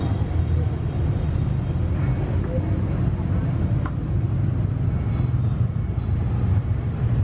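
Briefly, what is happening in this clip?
Steady street traffic noise from passing motor vehicles, a continuous low rumble, with people talking in the background.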